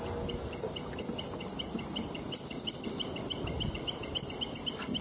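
Insects chirping in a quick, even series of short chirps, about four a second, over a steady high-pitched whine.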